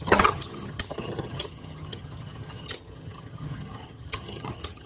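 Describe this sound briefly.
Beyblade Burst spinning tops battling in a plastic stadium: rapid, irregular clicks and knocks of the tops colliding over a steady spinning whir.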